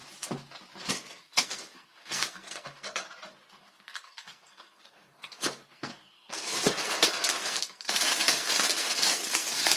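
A cardboard cereal box being opened: scattered clicks and scrapes as the top flaps are pried up. From about six and a half seconds in, a loud, continuous crinkling as the plastic inner bag is pulled and torn open, with one short break.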